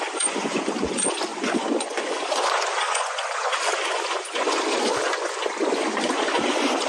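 Water lapping and gurgling, with two sharp clicks in the first second and a half.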